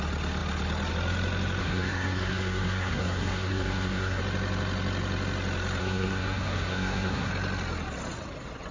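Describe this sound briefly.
Forklift engine running steadily with a deep drone while it holds a load.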